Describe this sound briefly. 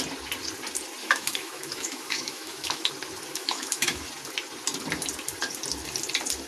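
Samosas deep-frying in hot oil: a steady sizzle dotted with small crackles and pops, with a few sharper metallic clicks as a slotted spoon lifts them out of the pan.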